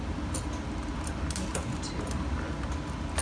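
Scattered metallic clicks and clinks of a ratchet and socket working on a car battery's terminal clamp, over a steady low hum.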